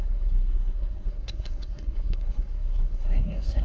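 Steady low rumble of a moving car heard from inside the cabin: engine and road noise. A few light clicks come in the middle, and a voice starts near the end.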